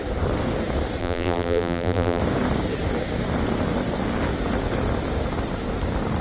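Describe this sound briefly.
Beach ambience: the steady wash of small surf, with wind on the microphone and the chatter of people on the sand.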